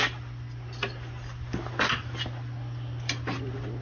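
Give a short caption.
Scattered light clicks and taps of an aluminium car radiator and its plastic fittings being handled, over a steady low hum.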